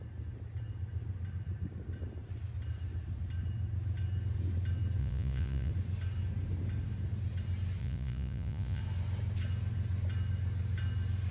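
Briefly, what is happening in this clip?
CSX diesel freight locomotive approaching under power as it pulls away from a start.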